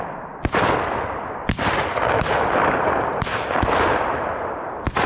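Several shotguns firing at a pheasant drive: about six sharp shots at irregular intervals, each trailing off in a rolling echo.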